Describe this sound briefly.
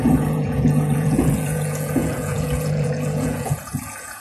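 Front-loading washing machine on a wash cycle with shoes in the drum.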